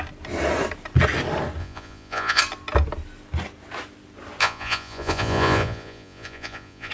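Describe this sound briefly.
Parts of a DeWalt 54V cordless circular saw being handled and fitted back together by hand: scattered knocks, clicks and rubbing of plastic housing and metal parts.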